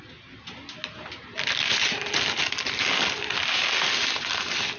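Plastic bag of sugar crinkling and rustling as sugar is scooped out with a spoon, starting about one and a half seconds in and going on in irregular crackles.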